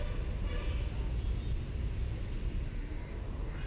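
Steady low rumble of traffic, with the end of a vehicle horn blast sounding right at the start.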